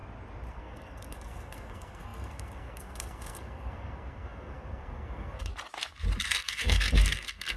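Steady background hiss with a low rumble. About six seconds in it gives way to loud, irregular clattering and rattling as a small plastic parts-cabinet drawer of metal panel pins is pulled out and handled.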